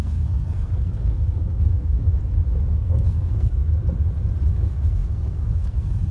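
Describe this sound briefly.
Low, steady rumble of a car's tyres and engine heard from inside the cabin, driving over a rough, unfinished road surface.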